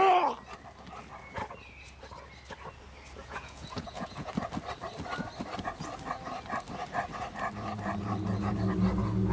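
A dog barks once loudly about a quarter of half a second in, then keeps digging in loose soil with quieter rhythmic sounds, about three or four a second.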